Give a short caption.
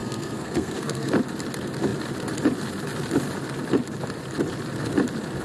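Rain falling on a car, heard from inside the cabin: a steady patter with frequent sharp taps of individual drops striking the roof and windshield.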